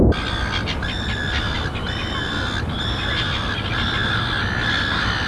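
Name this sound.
birds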